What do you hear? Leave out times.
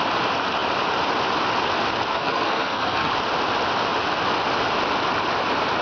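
Steady rush of water pouring into a concrete canal, an even splashing hiss with no let-up.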